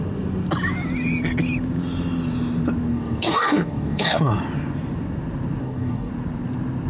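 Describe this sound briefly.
Car engine heard from inside the cabin, pulling harder with its pitch climbing.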